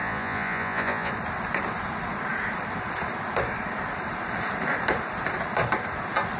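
A cardboard gift box being handled and its lid worked off on a glass desk: scattered light taps and knocks, a few at a time, over a steady hiss.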